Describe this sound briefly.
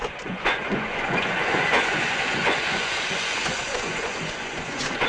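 Steam train getting under way.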